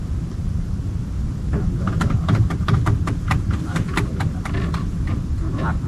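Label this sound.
clicks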